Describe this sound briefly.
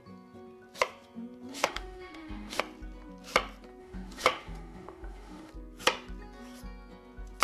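Large kitchen knife chopping an apple on a bamboo cutting board: about ten sharp, unevenly spaced strikes of the blade against the board.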